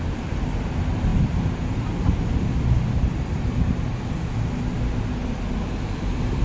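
Steady low rumble of city street traffic, cars and taxis passing, with a brief high-pitched squeak about five and a half seconds in.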